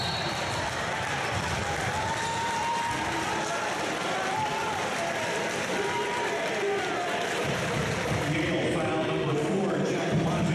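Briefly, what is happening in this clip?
Live basketball game sound in an arena: a basketball dribbling on the hardwood court, sneakers squeaking, and crowd chatter.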